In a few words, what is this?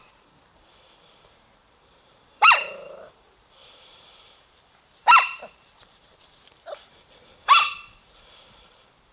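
dog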